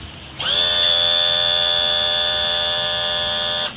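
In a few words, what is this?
outboard trim motor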